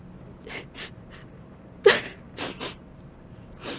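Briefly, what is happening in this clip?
A woman crying: about a dozen irregular sniffs and short sobbing breaths.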